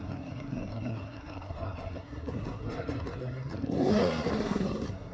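Beta 300RR two-stroke enduro motorcycle riding a trail, its engine running with knocks and rattles over rough ground. About four seconds in it revs up hard, then eases off near the end.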